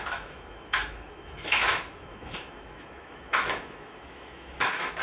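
Blue hard-plastic fittings of a clothes-drying stand being lifted out of a cardboard box and set down on the floor: a string of short clacks and rustles, the loudest a bright clatter near the end.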